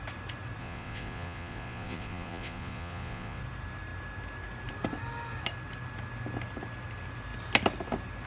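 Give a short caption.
Irregular sharp clicks of a computer mouse and keyboard being worked at a PC, some in quick little clusters, over a steady low hum and a faint steady high whine.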